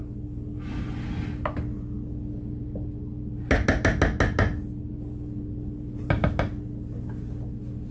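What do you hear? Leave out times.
Wooden spoon stirring thick potato soup and knocking against the stoneware crock of a slow cooker.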